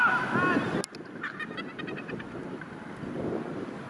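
Players' shouts and calls carrying across an open sports field, with wind on the microphone. About a second in, the sound cuts off abruptly to quieter outdoor noise with faint distant voices.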